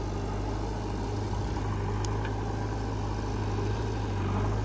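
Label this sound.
diesel engine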